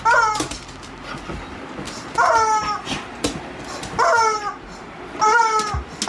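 Rubber chicken toy squeezed again and again, giving about five short squawks, each falling in pitch.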